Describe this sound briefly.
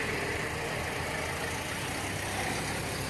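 A line of antique and classic cars rolling slowly past at low speed, engines running steadily.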